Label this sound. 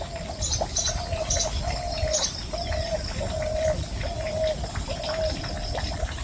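bird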